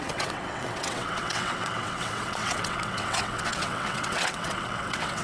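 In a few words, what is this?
vacuum sealer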